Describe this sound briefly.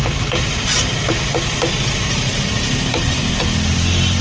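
Large knife cutting and cleaning Indian mackerel on a stone cutting block: irregular sharp knocks and scraping as fish and blade strike and rub the block. A steady low rumble runs underneath.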